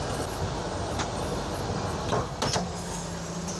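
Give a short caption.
Small car engines running as vehicles are driven in and out of a driveway.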